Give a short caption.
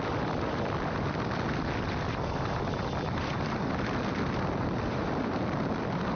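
Sport motorcycle cruising steadily at highway speed. Heavy wind noise on the rider-mounted microphone covers the engine's steady running.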